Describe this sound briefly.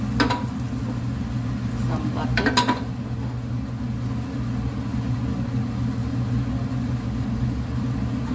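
Ghee going into a hot nonstick frying pan on a gas range: a spoon clinks against the glass jar and the pan, and the pan is shifted on the grate. This gives a few sharp clicks.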